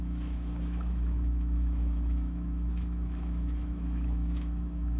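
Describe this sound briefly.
A catamaran under way on its motor: a steady low motor hum, with water rushing along the hull.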